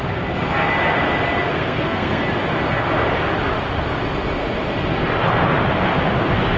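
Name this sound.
jet engine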